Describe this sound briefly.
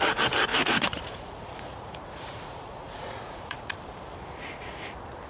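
Hand saw cutting into a dead, resin-soaked stump to get at fatwood.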